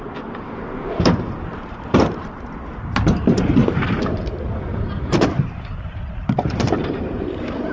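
Stunt scooter wheels rolling over tarmac and ramps, broken by sharp clacks of the deck and wheels landing and striking: one about a second in, another near two seconds, a quick run of several around three to four seconds, and more near five and a half and seven seconds.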